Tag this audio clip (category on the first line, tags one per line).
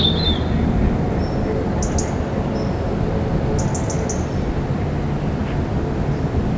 Soundscapes > Urban
ambience
birds